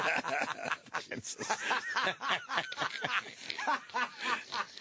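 Men laughing and chuckling in short, repeated bursts, with several voices overlapping at first.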